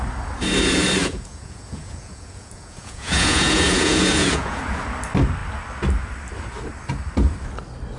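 Power drill driving screws through a plywood board into the plastic playhouse wall, in two short runs of the motor: about half a second in, and a longer one around three and a half seconds in. A few sharp knocks follow.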